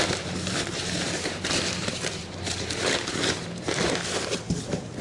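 Plastic bag crinkling and rustling as it is handled, with several sharper crackles along the way, over a faint steady low hum.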